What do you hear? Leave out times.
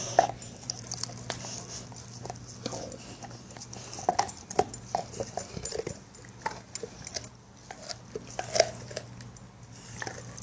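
Pit bull gnawing on a lamb bone: irregular cracks, crunches and clicks of teeth on bone.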